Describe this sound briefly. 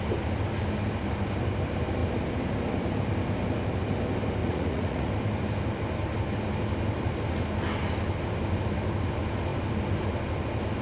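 Steady drone of a NABI 40-SFW transit bus's Cummins ISL9 inline-six diesel running, heard from inside the passenger cabin with a dense low rumble.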